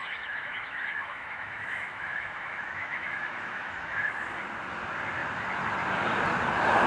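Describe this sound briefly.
A dense chorus of frogs or toads, many rapid overlapping croaking calls, which the uploader suggests may be Yosemite toads.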